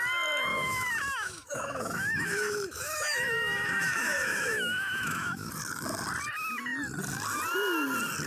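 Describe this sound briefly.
A voice actor's multitracked creature vocalizations: several layered human voices making animal-like monster calls at once, high wavering calls over lower swooping ones that rise and fall in pitch.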